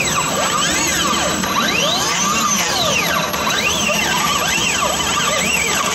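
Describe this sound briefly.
Stepper motors of a home-built laser CNC engraver driving the head back and forth while it engraves wood.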